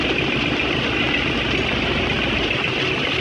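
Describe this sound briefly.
Heavy rain pouring down as a steady hiss, with a low truck engine idling underneath for most of it. Brief distant voices call out a few times.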